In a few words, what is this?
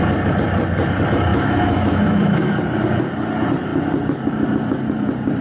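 ATV engine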